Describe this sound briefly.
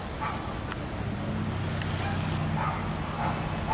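A dog barking several short times over the steady low rumble of passing street traffic.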